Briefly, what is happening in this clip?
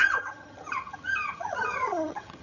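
Sixteen-day-old collie puppies whining and yelping, in bouts of high squeals that rise and fall in pitch.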